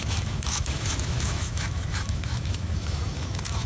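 Knife slicing into a campfire-roasted, glazed ham: a few short scraping cuts through the crust, over a steady low background rumble.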